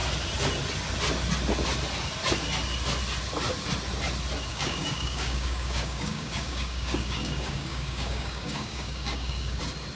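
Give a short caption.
Norfolk & Western J-class 4-8-4 steam locomotive No. 611 passing slowly at close range: steam hissing and a low rumble, with sharp wheel clicks over the rail joints. It grows steadily fainter as the engine draws away.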